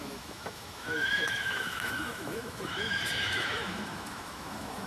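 A horse whinnying twice, each call about a second long, the second starting about two and a half seconds in.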